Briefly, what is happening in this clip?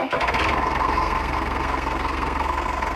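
Small engine running steadily.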